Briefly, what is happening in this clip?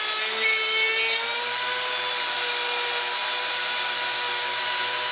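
Dremel rotary tool running at high speed, carving decoration into a sword's guard and pommel.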